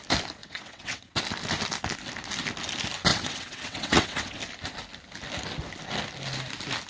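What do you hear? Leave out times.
Crinkling and rustling with many sharp crackles, as a wrapped suit and its packaging are handled and unfolded.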